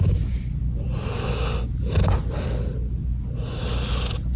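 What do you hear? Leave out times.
Large jowly dog snoring in deep sleep.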